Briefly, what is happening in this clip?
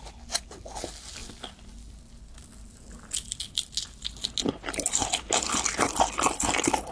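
Close-miked biting and chewing of a crumb-coated fried cheese ball.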